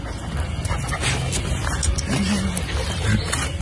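A puppy and a larger dog play-fighting: low growling with scattered short scuffles.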